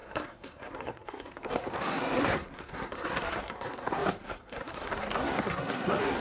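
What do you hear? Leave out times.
Peel ply being pulled off cured epoxy-and-fiberglass laminate and bunched up by hand: an irregular tearing and crinkling rustle of the release fabric.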